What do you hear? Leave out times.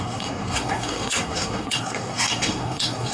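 Close-up eating sounds from a person eating seasoned chicken.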